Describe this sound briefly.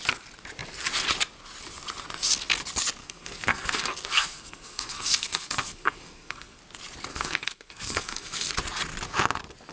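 Pages of a glossy paper booklet being turned and handled: irregular rustles and flaps of paper.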